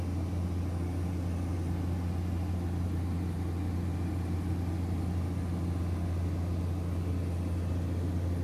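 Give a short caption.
Steady low drone of a small propeller plane's engine and propeller, heard from inside the passenger cabin in flight.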